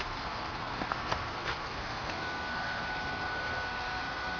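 A steady, even rumbling noise with a few light clicks in the first two seconds. About halfway through, a steady high warning tone comes on and holds: the car's anti-theft alarm, which has cut the ignition.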